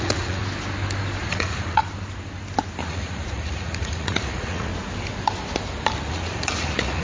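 Pickleball rally: paddles hitting the hollow plastic ball, a dozen or so sharp pops at irregular intervals, some with a short hollow ring.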